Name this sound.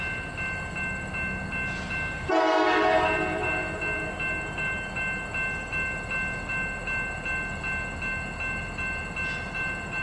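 train horn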